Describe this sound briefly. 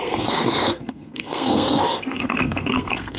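Wet slurping of sauce-coated glass noodles from spicy tteokbokki.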